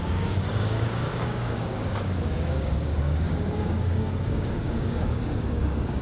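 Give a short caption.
GVB trams running past on street track: a steady rumble of wheels on the rails.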